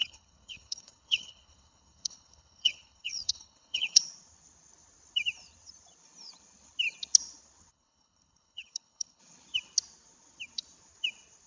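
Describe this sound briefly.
Whinchat calling over and over.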